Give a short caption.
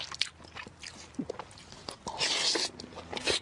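Close-miked eating of noodles: wet chewing and mouth clicks throughout.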